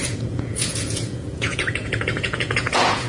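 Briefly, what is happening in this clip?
Soft rustles and scratches as a kitten plays with a feather teaser toy on a tiled floor.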